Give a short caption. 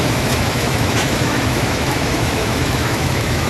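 Heavy rain falling steadily and splashing on wet pavement, with a low hum underneath.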